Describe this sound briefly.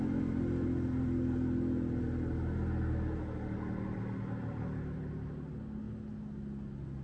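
Aston Martin DB11 AMR's twin-turbo V12 running as the car pulls away at low speed.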